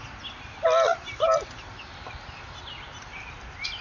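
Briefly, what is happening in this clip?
Common ravens calling back and forth while feeding.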